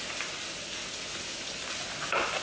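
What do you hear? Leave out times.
Santoku knife slicing through a zucchini onto a plastic cutting board.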